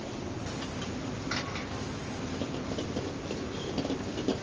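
A metal wok spatula scraping and tossing sizzling noodles in a wok over the steady rush of a gas wok burner. The strokes come quicker and more regularly from about halfway through.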